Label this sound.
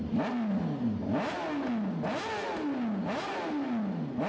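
motorcycle exhaust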